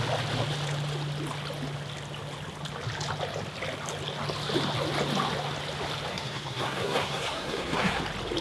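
Water washing and trickling along the shoreline, with a faint steady low hum underneath and a few light taps.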